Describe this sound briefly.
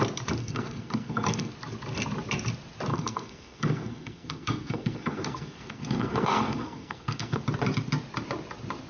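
Scattered small clicks, taps and rattles of a double light switch, its wires and a screwdriver and pliers being handled while terminal screws are loosened and wires moved, with several louder sharp clacks.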